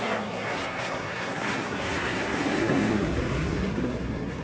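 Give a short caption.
F-16 fighter jet flying past overhead.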